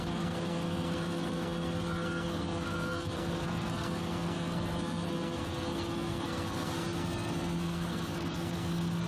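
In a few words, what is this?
excavator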